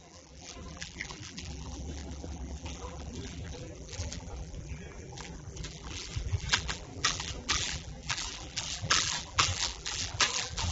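Stiff-bristled broom swept across a concrete floor: quick brushing strokes, about two a second, begin about halfway through after a faint start.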